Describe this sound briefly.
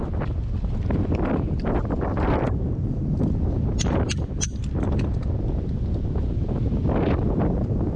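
Wind buffeting the microphone.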